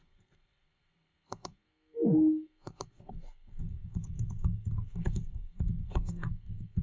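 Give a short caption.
Typing on a computer keyboard.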